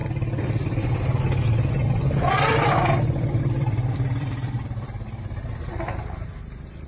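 A vehicle engine idling with a steady low hum that swells in the middle and eases off later. About two seconds in, a brief wavering voice-like sound rises and falls over it.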